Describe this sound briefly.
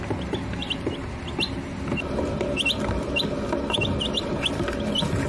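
A brood of week-old White Leghorn chicks peeping.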